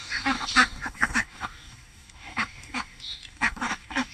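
Runner ducks quacking in short, scattered calls, with a brief lull about two seconds in.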